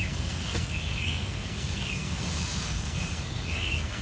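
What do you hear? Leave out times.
Small birds chirping, short scattered calls coming in little clusters, over a steady low rumble.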